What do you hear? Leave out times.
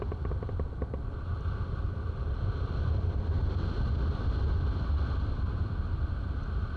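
Airflow buffeting the microphone in paraglider flight.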